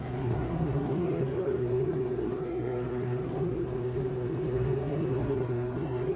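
CNC wood router's electric spindle running at a steady high pitch over a broad machine noise. Faint high whines rise and fall in the middle as the head travels across the panel.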